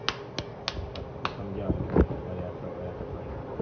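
Gas stove burner igniter clicking in quick, even succession, about three clicks a second, as the burner under the oiled frying pan is lit; the clicking stops about one and a half seconds in. A single knock follows a little after two seconds.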